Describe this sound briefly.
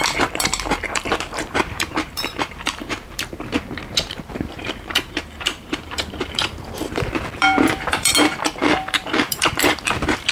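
Close-miked chewing and eating of bibimbap, with many short clicks and scrapes as metal chopsticks and a wooden spoon work against the ceramic bowl.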